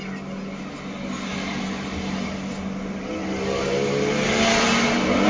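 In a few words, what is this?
motorcycle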